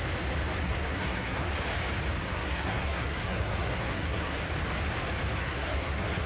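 Antique John Deere tractor engine running hard under load as it pulls a weight-transfer sled, a steady low drone.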